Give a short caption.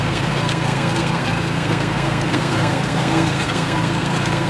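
Cast-iron Kohler K341 single-cylinder engine of an Allis Chalmers 416 garden tractor running steadily at speed, driving the composter attachment as leaves are fed in and shredded.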